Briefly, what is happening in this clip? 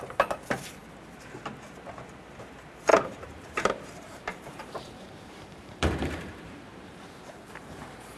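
Scattered clicks and metallic clinks of a ratchet and socket undoing the battery hold-down nuts, and of the steel bracket and J-hook rods being lifted out.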